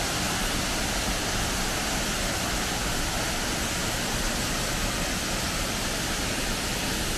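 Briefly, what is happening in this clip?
Black Linn Waterfall on the River Braan crashing through a rocky gorge: a steady, even rush of falling white water.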